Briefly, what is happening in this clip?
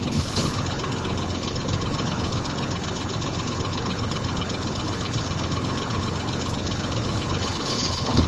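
Isuzu heavy truck's diesel engine running as the tractor-trailer moves slowly, heard from inside the cab as a steady low rumble.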